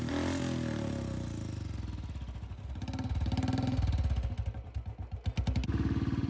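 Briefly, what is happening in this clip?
Royal Enfield Classic 350's 346cc single-cylinder, air-cooled engine running under way, its exhaust rising and falling in pitch as the bike pulls away and is ridden.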